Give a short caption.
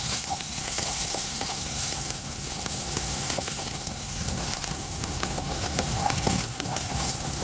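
Sliced onions sizzling in hot oil in a nonstick kadai as a slotted spatula stirs them, with scattered scrapes and taps of the spatula on the pan. The onions are being sautéed until they turn reddish.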